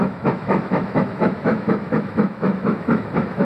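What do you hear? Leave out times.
Exhaust beats of BR Standard Class 4MT 2-6-4T tank engine 80136, a slow, even rhythm as the locomotive struggles up the gradient.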